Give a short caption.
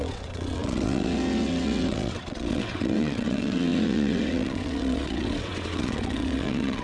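KTM 300 XC two-stroke single-cylinder enduro motorcycle engine, ridden hard and revving up and down again and again as the rider works the throttle.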